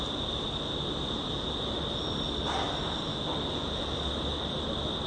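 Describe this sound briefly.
Vertical wind tunnel running at flying speed: a steady loud rush of air with a steady high whine over it.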